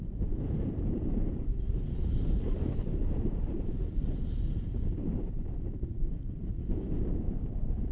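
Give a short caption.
Wind buffeting the camera microphone during a tandem paraglider flight: a loud, low rumble that swells and fades in gusts.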